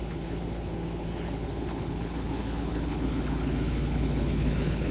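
A motor vehicle's engine running with a steady low rumble, growing louder over the few seconds as it comes closer.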